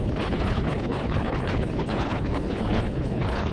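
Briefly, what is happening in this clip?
Steady wind rushing over a motorcycle rider's microphone at riding speed, a dense low noise.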